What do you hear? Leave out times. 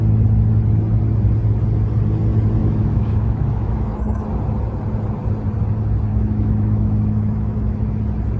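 A steady low engine drone, its held tones shifting slowly in pitch.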